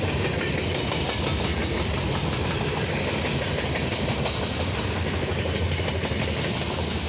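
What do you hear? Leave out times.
Freight train boxcars rolling past at close range: a steady rumble of steel wheels on the rails, with no horn sounding.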